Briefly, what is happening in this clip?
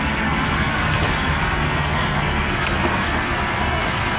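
Shop vac running steadily.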